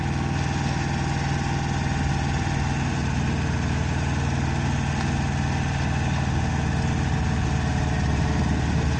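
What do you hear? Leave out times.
Pasquali 997 tractor's engine running steadily, driving an Agrimaster Yoyo flail mower.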